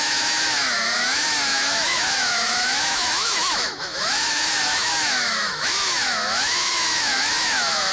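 Electric motors and propellers of a GEPRC CineLog35 ducted 3.5-inch FPV cinewhoop drone, heard from its onboard camera: a loud buzzing whine whose pitch constantly rises and falls as the throttle is worked in fast indoor flight. Near the middle, and again a little later, the throttle is briefly cut, so the sound dips and then jumps back up.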